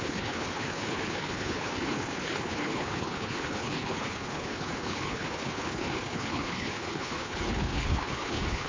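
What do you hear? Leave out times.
River water rushing steadily.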